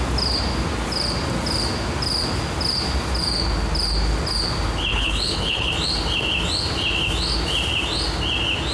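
A songbird singing outdoors: a run of repeated down-slurred whistles, about two a second, then, about halfway through, a switch to a run of a different repeated note, over a low steady background rumble.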